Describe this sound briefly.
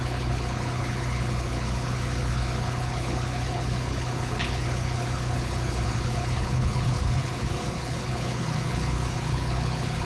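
A steady low mechanical hum made of several fixed tones.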